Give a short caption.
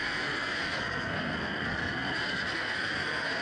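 Loud, steady rush of freefall wind buffeting a skydiver's camera microphone.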